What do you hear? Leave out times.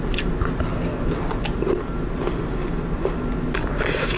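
Close-up chewing and biting of chewy, spicy beef-skin strips, with many sharp, irregular crunchy clicks throughout.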